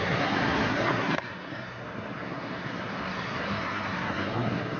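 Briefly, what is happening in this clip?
Kenworth semi truck hauling a livestock trailer drives by, its diesel engine and tyre noise swelling as it passes close.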